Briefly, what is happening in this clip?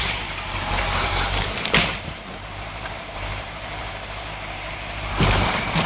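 A logging skidder's diesel engine runs.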